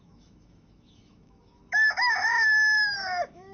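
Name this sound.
rooster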